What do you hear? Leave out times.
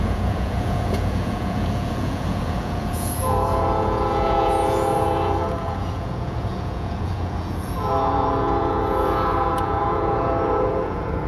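A diesel locomotive's air horn sounds three long blasts.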